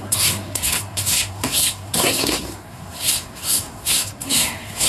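Repeated short rubbing or scraping strokes, uneven, about two a second, over a faint steady low hum.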